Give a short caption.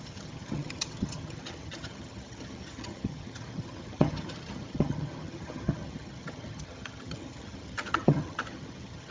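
Budgie feeding with its head in a stainless steel bowl: faint, quick, irregular clicks and taps of its beak working the seeds against the metal.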